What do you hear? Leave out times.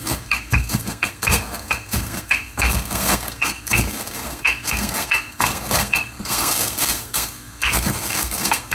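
Digestive biscuits in a plastic bag being crushed under a wooden rolling pin.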